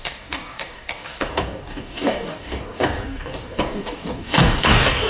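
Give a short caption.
Percussive taps and stamps of a stage dance on a wooden floor.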